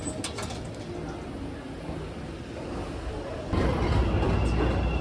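Subway train running along the station platform: a loud low rumble comes in suddenly about two-thirds of the way through, with a steady high whine over it.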